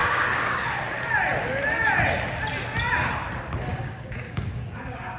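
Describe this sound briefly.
A basketball bouncing and being dribbled on a hardwood gym floor, among voices of spectators and players talking in the echoing gymnasium.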